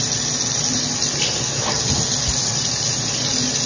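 Bathroom sink faucet running in a steady stream into the basin.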